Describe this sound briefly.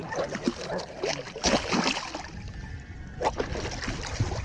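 Nurse shark thrashing at the surface beside a boat's hull, throwing up irregular splashes of water.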